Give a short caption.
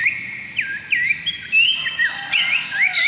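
Common iora singing.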